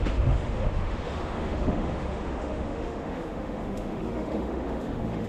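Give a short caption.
Wind rushing over the microphone of a moving bicycle-mounted action camera, with city traffic and tyres on a wet road beneath it.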